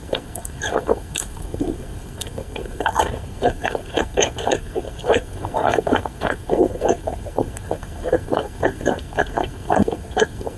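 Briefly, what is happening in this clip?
Close-up mouth sounds of someone chewing wide, chewy Chinese glass noodles in spicy buldak sauce: many quick clicks and smacks in bursts.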